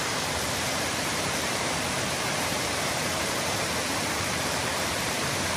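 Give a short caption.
Waterfall on a mountain creek: white water cascading over stepped rock ledges with a steady, unbroken rush.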